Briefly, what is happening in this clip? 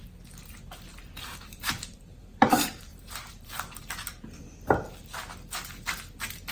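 Chef's knife chopping and folding a chicken salad on a wooden end-grain cutting board: faint, irregular taps and knocks of the blade on the wood, with a few louder knocks.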